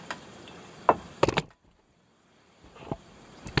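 The camera being bumped and handled: a few sharp knocks and rubs, loudest about one and a half seconds in. Just after that the sound cuts out almost to silence for about a second, then more knocks follow near the end.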